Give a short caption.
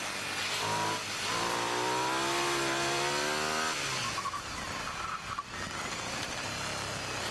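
Sport motorcycle engine heard from on the bike, revving up hard in rising sweeps and dropping back each time the throttle closes for a bend, several times over. A steady rush of wind noise runs underneath.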